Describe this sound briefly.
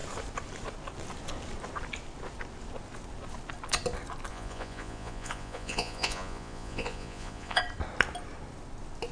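A person chewing a mouthful of salad.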